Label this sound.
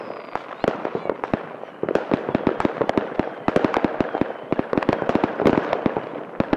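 fireworks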